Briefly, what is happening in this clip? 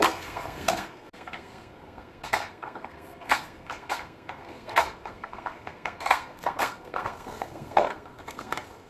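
Hard plastic parts of a Ben 10 Rust Bucket toy playset truck clicking and knocking as it is handled and opened: irregular sharp clicks, sometimes several in quick succession.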